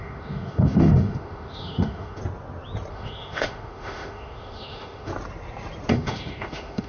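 Footsteps and handling knocks around a trailer hitch: a heavy thump about a second in, a sharp click near the middle and another thump later, with faint bird chirps in the background.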